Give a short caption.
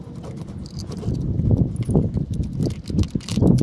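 Car seatbelt retractor assembly being handled and fitted into the door pillar.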